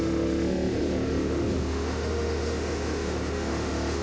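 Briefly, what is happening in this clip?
Motorcycle engine pulling up a steep hill climb under load.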